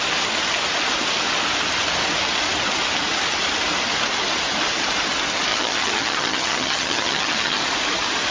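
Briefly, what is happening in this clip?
Waterfall pouring and splashing down a wall of stone columns: a steady, even rush of falling water.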